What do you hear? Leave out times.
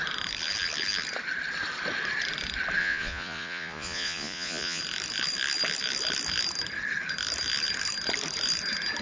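Spinning reel being cranked steadily, its gears whirring with fine ticking as a lure is retrieved.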